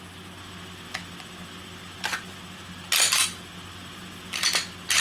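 Glock pistol being worked by hand: a series of sharp metallic clicks and clacks, faint at first, the loudest pair about three seconds in and three more near the end, as the slide is worked to clear the dummy round.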